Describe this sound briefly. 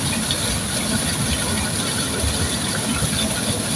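A mass of koi churning and splashing at the pond surface, their mouths gulping and slurping at the water in a continuous patter of small splashes, over a steady high hiss.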